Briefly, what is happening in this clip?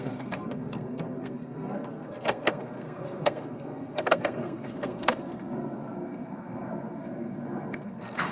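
Keys jangling and clicking.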